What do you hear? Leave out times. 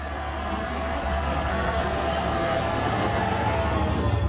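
A Class 47 diesel locomotive's Sulzer twelve-cylinder engine working as it hauls coaches towards the listener. It grows steadily louder.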